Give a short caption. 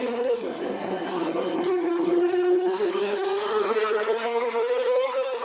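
Engines of two or more Boss GP open-wheel racing cars at high revs, their pitches overlapping, climbing through the gears and falling back on the lift-off into corners.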